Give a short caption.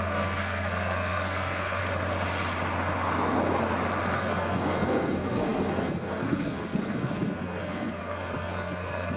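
Caterpillar Challenger MT875C tracked tractor's six-cylinder diesel engine running steadily under heavy load, pulling a Keeble Brothers breaker cultivator through stubble, with a few short knocks from the tracks and the cultivator.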